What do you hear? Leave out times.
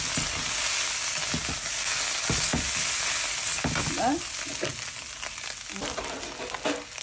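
Egg noodles and scrambled egg sizzling in a hot non-stick pan as they are stir-fried and tossed with chopsticks, a steady hiss broken by many sharp clicks of the chopsticks against the pan.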